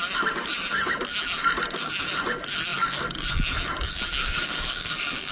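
Spinning fishing reel being cranked to retrieve line, its gears whirring in a run of turns separated by short gaps, with a faint steady whine.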